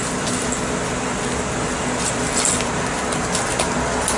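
Light, scattered taps and rustles as cats paw and bat a small fabric toy across a bamboo mat, over a steady background hiss.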